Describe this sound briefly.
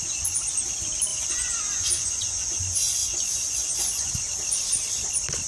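Insects calling steadily from the garden.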